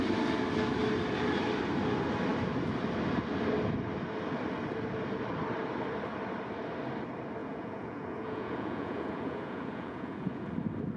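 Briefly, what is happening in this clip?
Boeing 777-300ER's twin GE90 turbofan engines on landing approach: a jet rumble with a high fan whine that bends in pitch.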